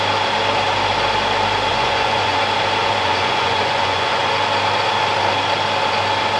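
Warco WM180 mini lathe running at a constant speed, turning down copper bar stock with a 1.5 mm depth of cut: a steady motor hum with a constant whine.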